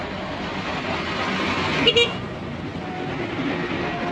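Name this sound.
vehicle horn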